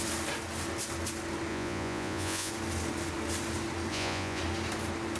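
Steady hum of running bakery machinery with a low, pulsing throb about twice a second, under short bursts of rustling and light clicks from dough and plastic sheeting being handled on the table.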